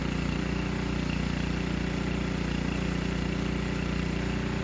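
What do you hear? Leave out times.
Small gasoline engine on a portable band sawmill running steadily at an unchanging speed.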